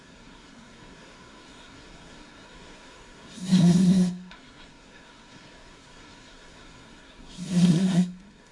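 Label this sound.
spray paint can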